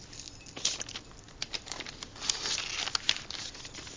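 Soft rustling with many small, sharp clicks and ticks scattered through it: the handling noise of clothing, books and a binder as people move close together.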